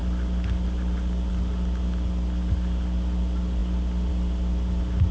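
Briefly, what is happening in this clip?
Steady low electrical mains hum with several evenly spaced overtones, under faint room noise.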